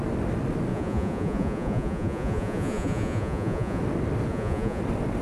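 Steady rush of wind and road noise from a moving motorcycle, heavy in the low end. A faint, brief high-pitched tone comes about two and a half seconds in.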